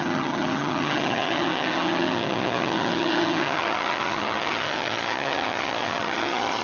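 Two drag-racing cars' engines revving up and down at the starting line, then launching and accelerating away down the strip, their pitch climbing and dropping once about five and a half seconds in.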